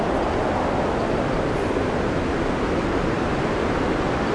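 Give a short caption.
Storm wind and heavy sea at sea, a steady, even rush of noise.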